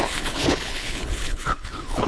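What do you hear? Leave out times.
Ice chunks dusted with matcha powder being crunched and chewed, picked up close by a clip-on microphone.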